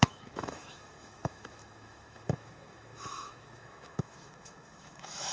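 A football being struck: one sharp, loud smack about a quarter-second in, then three softer thuds spread over the next four seconds.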